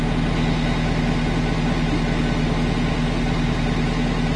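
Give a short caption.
Vehicle engine idling steadily.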